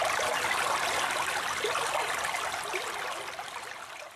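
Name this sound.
stream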